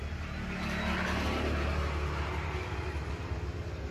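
A motor vehicle passing: a steady low engine rumble, with a swell of noise that rises about half a second in and fades away by about three seconds.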